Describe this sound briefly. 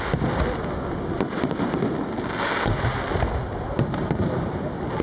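Aerial firework shells bursting in a dense, continuous barrage: many sharp bangs at irregular intervals over an unbroken rumble of overlapping bursts.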